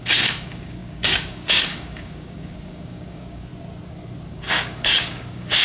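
Aerosol can of white gloss enamel spray paint giving short hissing bursts, six in all: three in quick succession in the first two seconds and three more near the end.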